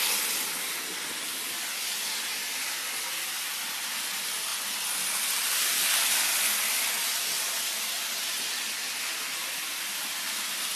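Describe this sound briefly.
Bachmann HO-scale Gordon model locomotive and coach running fast on the track.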